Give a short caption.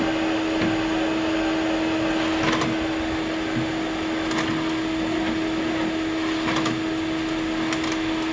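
Epson CW-6000A label printer powering up, its cooling fans running with a steady hum and noisy rush. A few sharp clicks break through.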